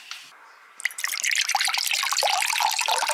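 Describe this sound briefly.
Lemonade poured from a bottle into a drinking glass.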